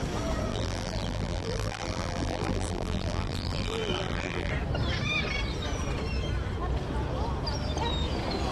marseille marché aux poissons
prise de son au zoom H2 dimanche 24 janvier 2010 au matin vieux port de marseille